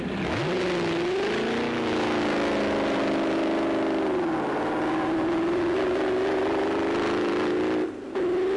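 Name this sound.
racing car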